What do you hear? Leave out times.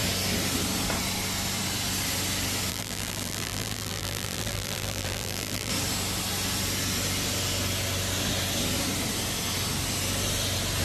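Truck-mounted carpet-cleaning machine running steadily: a constant engine drone under a strong, even rushing hiss of vacuum and spray.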